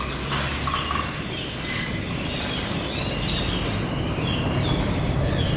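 Canaries chirping, short scattered calls, over a low steady hum, with a couple of brief knocks about half a second and two seconds in.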